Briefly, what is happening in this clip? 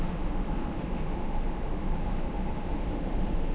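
Mitsubishi-engined intercity bus running along the road: steady engine and road noise, with a faint steady whine over it.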